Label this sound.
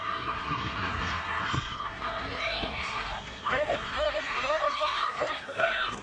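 crowd cheering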